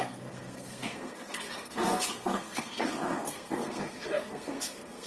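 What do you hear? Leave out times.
Two puppies play-fighting, making short growls and yips in bursts.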